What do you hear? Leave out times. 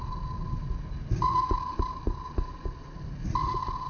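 LEGO Mindstorms EV3 TRACK3R tracked robot running.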